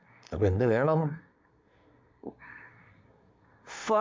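A man's voice: one drawn-out utterance with a sliding pitch, starting about half a second in and lasting about a second, followed by a pause broken only by a faint click.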